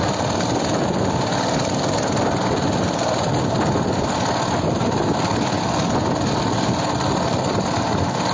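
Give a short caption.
A small wooden fishing boat's engine running steadily under way, with water rushing along the hull on choppy water.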